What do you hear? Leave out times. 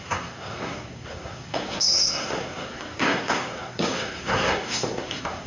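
A person doing burpees on a gym floor: a string of short thuds and knocks from hands and feet meeting the floor.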